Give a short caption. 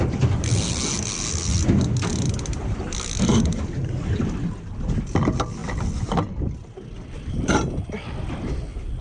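Fishing reel being cranked with gear whirring and ratcheting clicks as a hooked gummy shark is fought on a bent rod. Steady wind rumble on the microphone underneath.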